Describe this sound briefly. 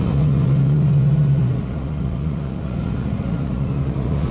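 MAN NG313 articulated bus heard from inside the cabin, its six-cylinder MAN D2866 diesel and ZF 5HP-592 automatic gearbox.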